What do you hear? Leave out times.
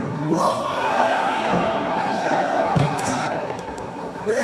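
A football thudding a few times as it is kicked and bounces on an indoor court floor, under continuous children's voices shouting in an echoing hall.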